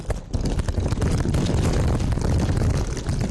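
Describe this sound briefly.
Wind buffeting the microphone and the rumble and rattle of a mountain bike's knobby tyres over a rough dirt trail at speed, loud and steady throughout.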